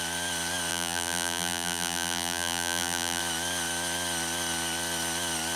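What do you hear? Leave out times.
CHING YEE CY80 mini power tiller's small engine running steadily under load as its rotary tines churn weeds and soil. Its pitch sags briefly now and then as the tines bite.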